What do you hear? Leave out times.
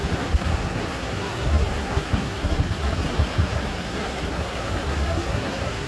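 Steady rushing of a small waterfall cascading over rocks into a creek.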